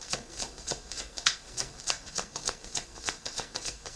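A tarot deck being shuffled by hand: a quick, irregular patter of soft card clicks and flicks, several a second.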